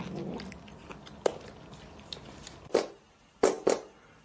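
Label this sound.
cat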